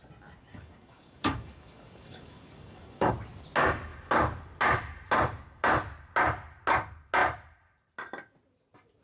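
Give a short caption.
Hammer blows on a wooden framing beam: a few separate strikes.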